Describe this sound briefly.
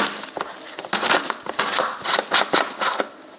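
Plastic engine-oil bottle's screw cap being twisted open by hands in nitrile gloves.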